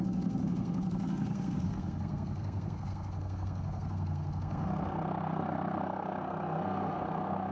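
Small boat engine running steadily with a fast, even pulse; its tone changes about four and a half seconds in, taking on a higher whine.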